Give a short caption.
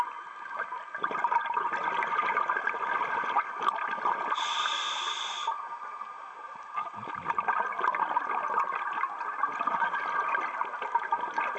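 Diver breathing through a scuba regulator underwater.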